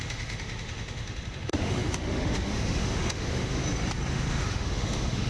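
Street traffic noise: a steady low rumble of passing vehicle engines, getting louder about two seconds in, with a few sharp knocks.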